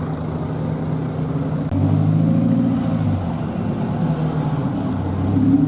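Off-road 4x4 engine running, revving up about two seconds in, easing back, then revving up again near the end.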